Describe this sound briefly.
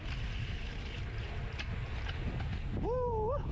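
Wind buffeting an action camera's microphone on a moving road bicycle, a steady loud rumble.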